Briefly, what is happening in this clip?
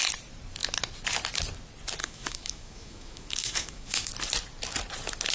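Plastic and foil chocolate-bar wrappers crinkling in irregular bursts as hands shuffle the wrapped bars around.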